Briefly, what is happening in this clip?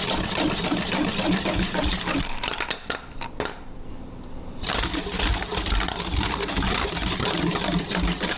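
Water poured from a steel bowl onto batter powder in a large stainless steel mixing bowl.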